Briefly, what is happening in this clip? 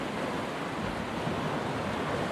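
Sea surf: small waves breaking and washing up onto a beach, a steady hiss with no pauses.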